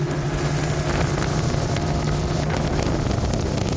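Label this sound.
motorboat engine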